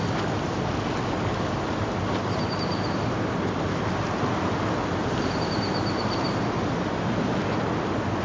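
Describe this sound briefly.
Outdoor wash of wind on the microphone and churning boat wakes, with a low steady engine hum from passing boats underneath.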